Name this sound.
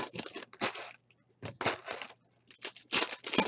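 foil wrapper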